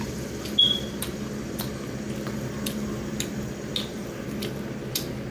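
Close-up mouth sounds of a person chewing food: faint wet clicks and smacks scattered throughout, with one sharp, short squeak-like click about half a second in.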